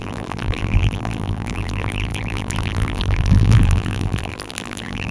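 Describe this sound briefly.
Young ducklings squeaking with excitement: many short, high peeping calls overlapping throughout, with low rumbles now and then.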